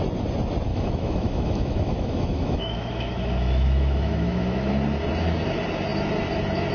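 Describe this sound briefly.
Supercharged 4.0 L V6 Mustang engine pulling hard under acceleration, revs climbing, with heavy wind and road noise at speed in between.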